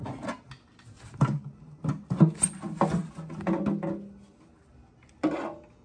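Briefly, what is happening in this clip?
Oil pan of a Dodge T245-A flathead six being pried loose and taken off the engine block.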